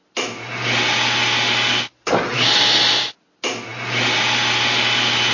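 A table saw's single-phase dual-voltage induction motor is started several times in clips cut back and forth, some running on 240 volts and some on 120 volts. Each start is a rising whir as the motor and blade come up to speed, then a steady run with a mains hum, broken by short dead-silent gaps between clips. Near the end the hum stops and the sound fades.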